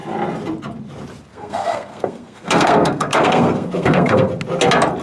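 Loose metal rattling and clanking as the Willys Jeep's hood and its loose hood prop rod are handled. It starts as light rustling and gets much louder, with a dense run of sharp clanks, from about two and a half seconds in.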